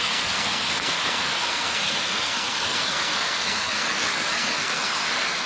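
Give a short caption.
Waterfall's water rushing steadily.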